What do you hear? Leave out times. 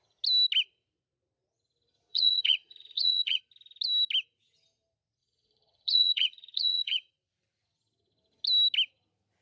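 A caged red-headed prenjak calling.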